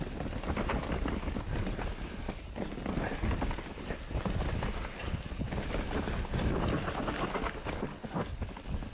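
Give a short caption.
Mountain bike descending a dirt singletrack: tyres rolling over dirt and roots, with the bike rattling and knocking continuously over the bumps.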